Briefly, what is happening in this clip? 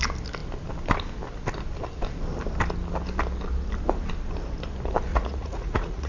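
A person chewing and biting food close to the microphone, with many irregular sharp mouth clicks and smacks.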